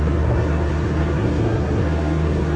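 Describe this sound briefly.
Tractor engine running steadily under load while pulling a loaded grain trailer.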